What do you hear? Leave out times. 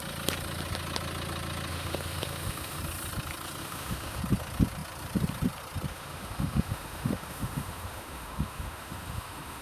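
Steady low hum of an idling vehicle engine.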